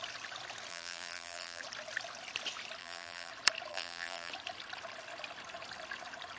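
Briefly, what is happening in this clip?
Garden pond water feature trickling and splashing steadily: water spilling from a birdbath-style fountain bowl and over a small rock cascade into preformed pond basins.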